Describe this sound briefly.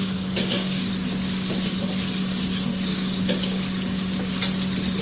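A ladle stirring and scraping in a hot wok.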